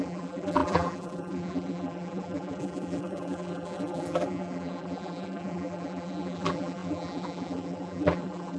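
A few short knocks and clicks from a black wire paper-towel holder and its cardboard tube as the empty tube is taken off and a fresh paper-towel roll is put on. The clearest knock comes about a second in and three lighter ones follow. A steady electrical hum runs underneath.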